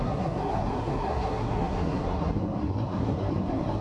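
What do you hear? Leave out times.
Airflow rushing over the camera microphone on an Airfield Extreme Surfer 2400mm RC glider in flight.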